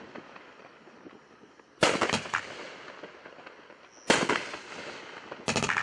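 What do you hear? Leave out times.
A 12-shot aerial fireworks cake firing shot after shot.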